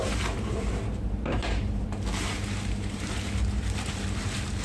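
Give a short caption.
Bubble wrap crinkling and rustling as it is handled and pulled away from thick cardboard jigsaw pieces.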